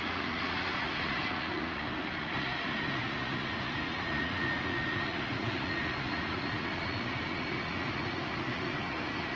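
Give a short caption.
Twin turbofan engines of a Boeing 757-300 running at taxi thrust.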